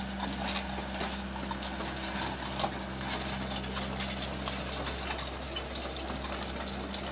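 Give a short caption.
Hyundai R555-7K mini excavator's diesel engine running steadily, its note shifting a few times as the hydraulics raise the boom and bucket.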